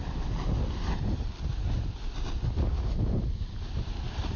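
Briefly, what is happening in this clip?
Airflow rushing and buffeting over the microphone of a paraglider sinking in a deep stall, steady but gusty.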